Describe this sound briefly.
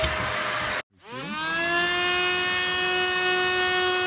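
Handheld vacuum cleaner running steadily, its sound shifting now and then as it draws in debris.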